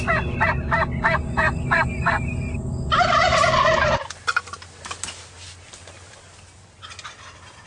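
A turkey gobbler gives one loud, rapid rattling gobble about three seconds in, after a run of evenly spaced clicks, about three a second, over a steady low hum. After that there is only faint open-air quiet.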